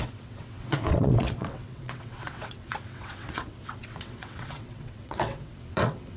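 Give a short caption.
Bathroom tap water splashing into a basin of shaving-cream foam, with hands squishing the lather and a sponge squelching.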